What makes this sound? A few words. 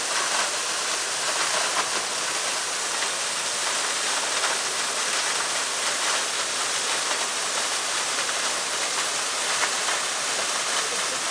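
waterfall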